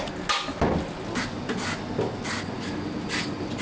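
A daikon radish being grated on a plastic grater over a metal bowl, in short rasping strokes about two or three a second. Two sharp knocks come about half a second and a second in.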